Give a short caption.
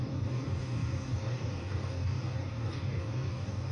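Band sawmill machinery running.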